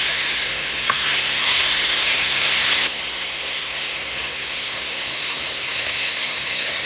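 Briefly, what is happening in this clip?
Hot dogs sizzling as they cook, a steady frying hiss that jumps in level several times.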